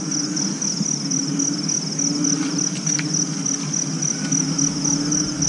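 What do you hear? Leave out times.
Night chorus of crickets: a steady high trill, pulsing rapidly and unbroken, over a lower wavering pulsing chorus.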